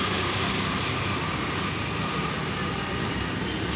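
Steady hum of road traffic, with no distinct events apart from a couple of faint ticks near the end.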